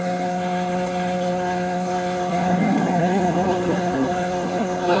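Breville Infuser espresso machine's pump running with a steady electric hum while pulling a shot of espresso.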